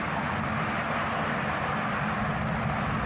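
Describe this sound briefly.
Steady outdoor background noise: an even hiss with a low hum beneath it and no distinct events.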